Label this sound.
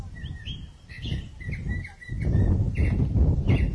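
bird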